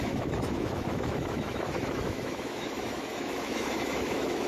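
Continuous steady mechanical rumble with hiss, with a faint steady hum coming in near the end.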